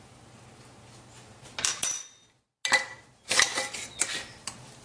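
Metal kitchen utensils clinking and clattering as dry mustard is measured into the mixing bowl: one sharp ringing clink about two seconds in, a brief dead silence, then a run of lighter clicks and clatter.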